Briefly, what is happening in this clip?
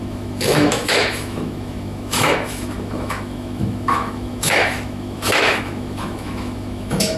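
Kitchen knife cutting raw pumpkin into cubes on a plastic cutting board.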